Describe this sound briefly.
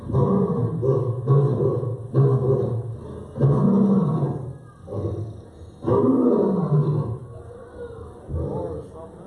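A lion roaring.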